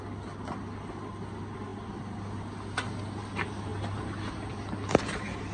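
Steady low mechanical hum of a running machine, with a few faint clicks and one sharp knock about five seconds in.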